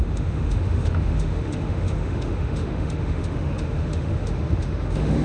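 A car's turn-signal indicator ticking about two and a half times a second over the low rumble of the engine and tyres inside the cabin. The ticking stops near the end as the engine noise rises.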